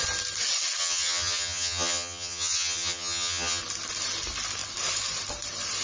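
Wooden spoon stirring and scraping around a stainless steel pan of water, oil and chopped garlic heating toward the boil, in repeated strokes over a sizzling hiss.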